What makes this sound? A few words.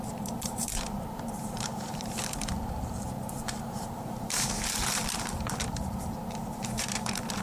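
paper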